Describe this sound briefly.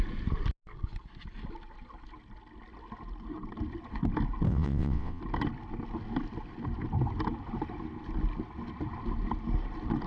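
Sailing dinghy under way: water rushing and splashing along the hull with wind noise, broken by frequent short knocks.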